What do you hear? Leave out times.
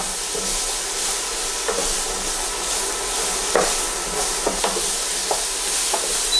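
Diced courgette sizzling in olive oil in a frying pan, a steady hiss, with irregular clicks and scrapes of a utensil stirring it in the pan.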